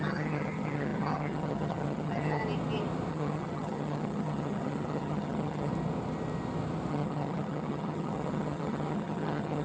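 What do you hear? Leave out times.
Steady low rumble of running fire apparatus engines and pumps, with a faint steady whine above it. Indistinct distant voices come and go.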